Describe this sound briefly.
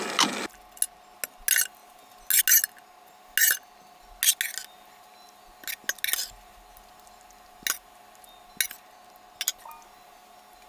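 Metal tongs clinking and scraping against a stainless steel pot, over a steady hiss of simmering tomato sauce.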